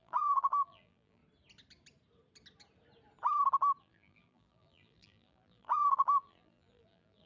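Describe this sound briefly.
Zebra dove (perkutut) cooing.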